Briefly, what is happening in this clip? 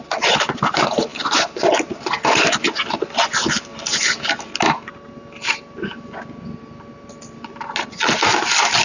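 Trading card packaging being opened and handled by hand: a foil pack wrapper and a cardboard box rustling and crinkling in irregular bursts.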